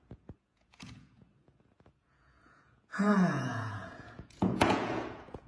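A man sighs heavily: a long voiced sigh falling in pitch about three seconds in, followed by a breathy exhale. A few faint clicks come before it.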